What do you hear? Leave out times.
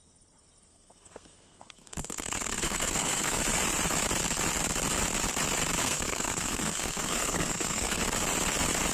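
A burning fuse, faint.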